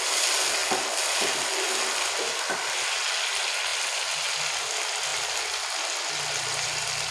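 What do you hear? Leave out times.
Milk-soaked semolina poured into hot desi ghee and jaggery syrup in a steel pan, sizzling and bubbling steadily as it hits the fat.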